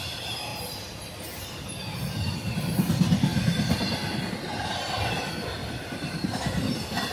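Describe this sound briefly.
Intermodal freight cars rolling past close by.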